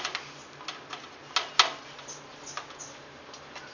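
Hand rubbing ghee over a stainless steel plate: scattered light clicks and taps of fingers and plate on the metal, with three faint high squeaks around the middle.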